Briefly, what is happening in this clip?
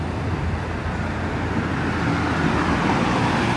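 A small white sedan driving past.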